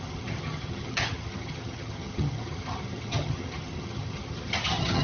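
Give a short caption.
Refrigerator door being pulled open by a dog.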